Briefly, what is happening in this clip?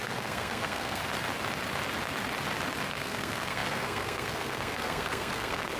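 Steady rain falling on surfaces: an even hiss that doesn't let up.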